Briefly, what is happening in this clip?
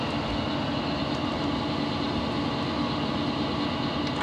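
Class 40 diesel-electric locomotive's English Electric 16-cylinder engine running under power, heard from inside the cab.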